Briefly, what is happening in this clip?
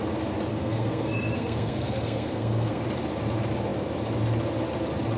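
Treadmill running steadily, its motor humming and the belt rumbling under a toy RC tractor driving against it. Brief high beeps sound now and then.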